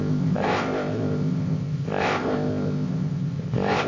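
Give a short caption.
Jupiter 200cc single-cylinder four-stroke motorcycle engine revved in quick throttle blips, each a sudden jump in revs that slides back down, with several bigger revs along the way.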